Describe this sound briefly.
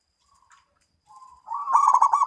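Zebra dove (perkutut) cooing: four loud bursts of rapid stuttering coos, each trailing off into a softer, lower note, with quieter single coos in between.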